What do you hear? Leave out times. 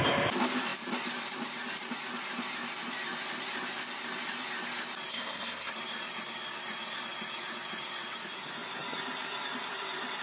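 Metal lathe turning a cast-iron truck brake drum: the cutting tool scrapes the inside of the drum with a steady high-pitched squeal over a grinding noise.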